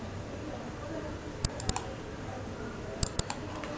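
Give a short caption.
About six sharp clicks from working a computer mouse and keyboard, two of them in quick pairs, over a faint steady hiss.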